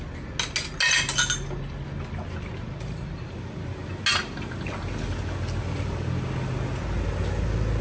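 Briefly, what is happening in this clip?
Plastic washbasins clattering and knocking.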